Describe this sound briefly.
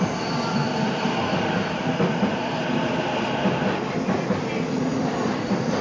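Electric commuter train running along the station platform: a steady, loud rumble of wheels on rail and running gear.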